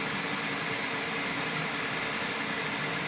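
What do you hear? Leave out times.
Creality K1C 3D printer running a high-speed print: a steady whirring of its fans and motors as the print head moves quickly over the part.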